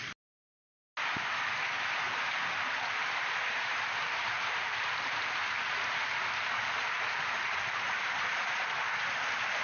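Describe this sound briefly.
Heavy rain, with rainwater streaming down concrete steps in a steady rush.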